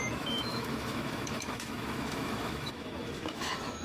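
Steady roar of a commercial kitchen with gas burners lit under earthenware pots, overlaid with sharp metal clicks and knocks, the loudest about three seconds in, and a few short high-pitched tones.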